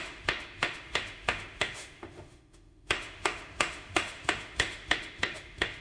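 Knife chopping young coconut flesh into strips on a bamboo cutting board, each stroke a sharp knock on the board, about three a second. The chopping pauses briefly a little after one and a half seconds in, then carries on at the same pace.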